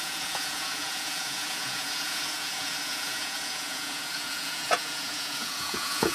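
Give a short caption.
Steady sizzling hiss of mushroom curry cooking in a pot over an open wood fire, broken by a few sharp knocks and clicks.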